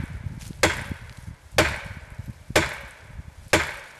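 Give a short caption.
Deliberate overstrikes with a Fiskars 28-inch chopping axe.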